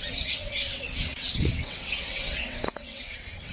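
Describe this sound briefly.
A flock of small caged birds chirping and chattering at once, a dense, continuous high twittering.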